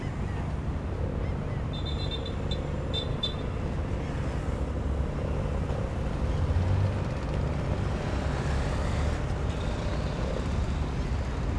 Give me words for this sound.
Soundscapes > Urban
AMBNaut-ZH6 Ambience, Nautical, River harbor, vehicles pass by, boats, motorcycles, cars, birds sing, people pass by, portuguese, walla FILI URPRU
Ambiência. Porto, tarde, gaivotas, barcos, motos e carros passando, perto do rio, sirenes, ruído da cidade, urbano, pessoas passando, português. Gravado no Centro de Manaus, Amazonas, Brasil. Gravação parte da Sonoteca Uirapuru. Em stereo, gravado com Zoom H6. // Sonoteca Uirapuru Ao utilizar o arquivo, fazer referência à Sonoteca Uirapuru Autora: Beatriz Filizola Ano: 2025 Apoio: UFF, CNPq. -- Ambience. Harbor, afternoon, seagulls, boats, motorcycles and cars pass by, near river, city hum, urban, people pass by, portuguese. Recorded at Downtown Manaus, Amazonas, Brazil. This recording is part of Sonoteca Uirapuru. Stereo, recorded with the Zoom H6. // Sonoteca Uirapuru When using this file, make sure to reference Sonoteca Uirapuru Author: Beatriz Filizola Year: 2025 This project is supported by UFF and CNPq.
ambience, barcos, birds, brazil, bus, car, city, field-recording, general-noise, harbor, honk, moto, motorcycle, pass-by, porto, rumble, sirens, soundscape, traffic, transito, vehicles, vozerio, walla